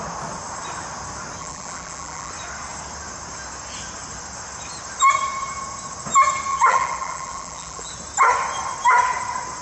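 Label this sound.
dog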